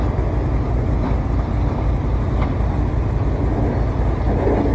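Small boat's motor running steadily: a low, even hum.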